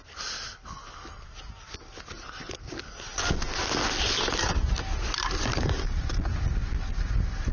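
Rustling and clicks as a motorcycle helmet's chin strap is undone and the helmet is pulled off. From about three seconds in, this turns to loud rubbing and knocking of handling close to the microphone.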